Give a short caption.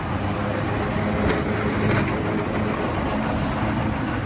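Vintage electric tram rolling slowly past close by on street rails.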